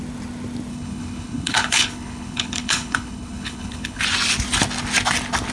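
A CD pressed onto the hub of a plastic CD tray: a pair of sharp plastic clicks about one and a half seconds in and another about a second later. This is followed by a short rustle with small taps as the card case is folded shut.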